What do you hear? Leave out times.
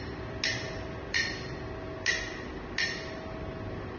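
Sharp metallic taps and clicks, each with a brief ring, as metal impact-wrench parts are knocked together and worked into the housing.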